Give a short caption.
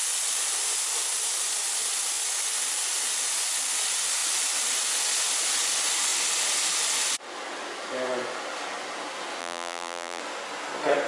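SPA FireSense+ sprint-car fire suppression system, triggered automatically, discharging 4Fire Universal agent through its nozzle onto a burning methanol pan fire and putting it out.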